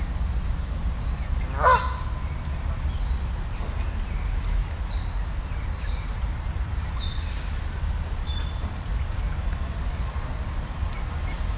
mittags an kleinem stadtteich, regentropfen aus dichtem blätterdach, eine kleine gruppe junger stadtdomestizierter zwitschernder enten
soundmap nrw - social ambiences - sound in public spaces - in & outdoor nearfield recordings